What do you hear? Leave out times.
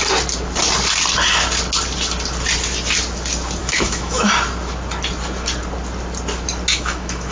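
Eating sounds: a spoon clicking and scraping in a plastic container of mung bean porridge.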